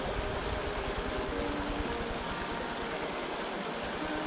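A shallow, rocky mountain creek running over stones: a steady rush of water with a low, fluttering rumble underneath.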